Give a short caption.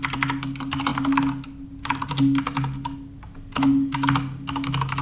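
Typing on a computer keyboard: bursts of rapid key clicks with short pauses between, as numbers and formulas are keyed in.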